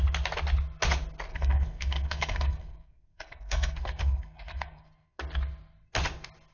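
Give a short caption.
Computer keyboard typing.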